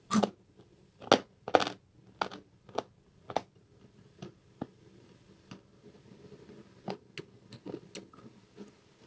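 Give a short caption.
Close-miked chewing of caramelized braised pork with rice.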